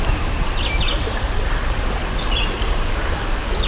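Small birds chirping briefly, about three short calls, over a steady low rumble.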